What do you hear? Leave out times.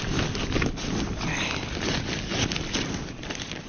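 Nylon tent fabric rustling and scraping on ice as gloved hands pull down and hold a pop-up tent's corner, with irregular clicks and knocks.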